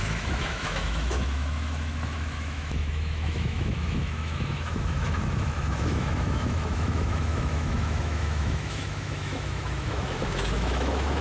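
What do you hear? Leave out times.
Diesel engine of heavy earthmoving machinery, a wheel loader or dump truck, running under load, its pitch shifting several times, with continuous rattling and clanking as stone is pushed and moved.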